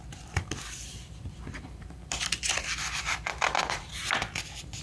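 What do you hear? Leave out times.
A page of a picture book being turned by hand.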